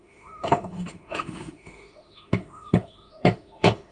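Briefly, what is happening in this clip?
Steel hammer striking a stone nodule again and again to split it open for the fossil inside.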